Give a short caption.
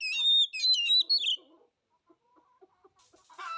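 Oriental magpie-robin singing loudly.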